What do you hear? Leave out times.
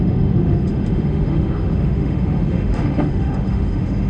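Steady low drone inside the cabin of an Airbus A320 parked at the gate, from the engines or APU and cabin air, with faint passenger voices over it.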